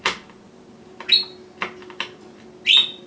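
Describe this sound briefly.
Screws being driven by hand into a cage-stand base board with a screwdriver.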